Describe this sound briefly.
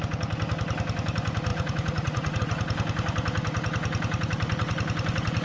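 Quick G1000 two-wheel hand tractor's single-cylinder diesel engine running steadily under load as it tills a flooded rice paddy, with a fast even chugging.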